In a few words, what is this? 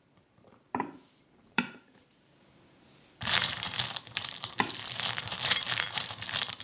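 chocolate chips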